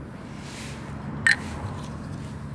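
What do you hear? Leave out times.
Steady low hum of outdoor street background.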